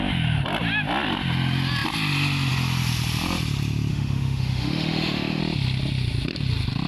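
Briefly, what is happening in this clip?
Yamaha YZ250 dirt bike engine being ridden hard, revving up and dropping back again and again.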